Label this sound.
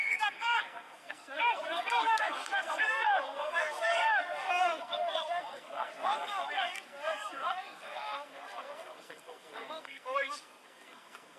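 referee whistle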